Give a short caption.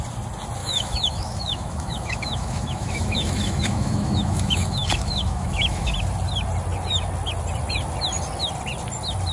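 Young chicks, about three to four weeks old, peeping: many short, high, falling peeps.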